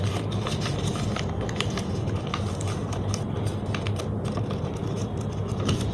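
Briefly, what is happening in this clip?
Origami paper rustling and crinkling as it is folded and creased by hand, with many small, irregular clicks and scrapes of fingers pressing the folds flat against a wooden board. A steady low hum runs underneath.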